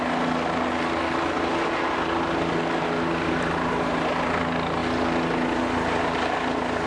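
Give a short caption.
Helicopter hovering overhead with a long line hanging below, its rotor and engine running in a loud, steady drone with a constant hum.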